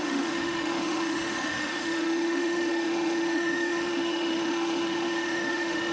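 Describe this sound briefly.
Fulltek PA-3713 CNC machining center running: a steady, loud whir of motors and air. Several steady whining tones ride on top of it and drop out briefly and come back a few times.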